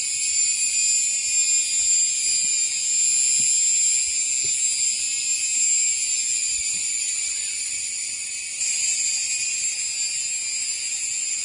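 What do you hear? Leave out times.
Cicada calling.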